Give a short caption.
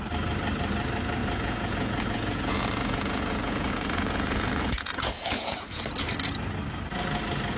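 Car engine running slowly while its tyre rolls over small plastic objects.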